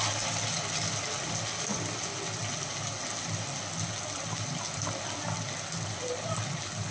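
Onion-tomato masala sizzling softly in a frying pan: a steady, quiet hiss with a few faint clicks.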